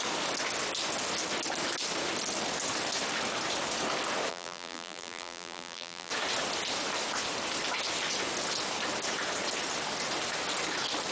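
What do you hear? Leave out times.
Ice-coated trees shedding water and ice.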